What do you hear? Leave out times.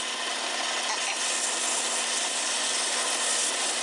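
100-grit sandpaper rubbing against a small wooden knob turning on a wood lathe: a steady rasping hiss over the running lathe.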